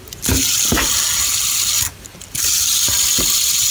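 Fidget spinner's ball bearings whirring with a steady, hissy high whir after being flicked, with a couple of light clicks as it is set going. The whir stops abruptly about two seconds in, then starts again about half a second later and keeps spinning.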